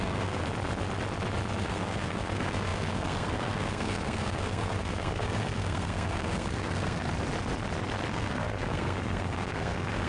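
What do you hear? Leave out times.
Steady low hum and rumble of a small vehicle's motor, picked up by the camera riding on it as it drives through a shallow creek and onto grass.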